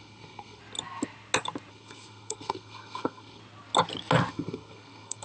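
Computer mouse clicking a handful of times at uneven intervals, the loudest click about four seconds in, over a faint steady low hum.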